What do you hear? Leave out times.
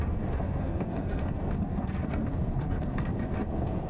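Steady rumble and rattle of a moving narrow-gauge steam railway carriage, its wheels running on the rails, with many small clicks and knocks throughout.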